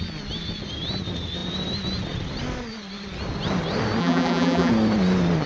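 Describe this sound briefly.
Electric motors and propellers of an X550AIOP multicopter heard from its onboard keycam: a high motor whine and a lower prop hum that shift in pitch as the throttle changes.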